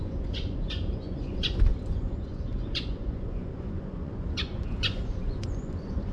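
Eurasian tree sparrows giving about eight short, high chirps, singly and in quick pairs, over a steady low rumble. A low thump about one and a half seconds in is the loudest sound.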